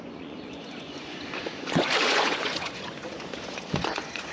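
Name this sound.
fish splash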